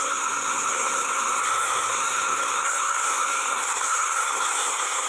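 SilverCrest 3000 W hand blender motor running steadily with its whisk attachment, beating raw eggs in a plastic beaker: a loud, even whine.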